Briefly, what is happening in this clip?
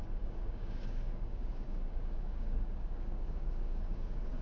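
Motorhome's engine and road noise heard inside the cab while driving slowly, a steady low rumble.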